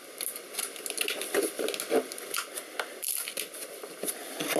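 Cutter knife blade scraping and picking excess silicone sealant off an ultrasound probe's plastic housing: a run of irregular small scratches and clicks, with some crinkling of the probe's foil-and-plastic wrap.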